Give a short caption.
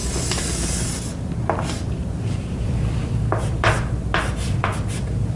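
Chalk writing on a chalkboard, faint.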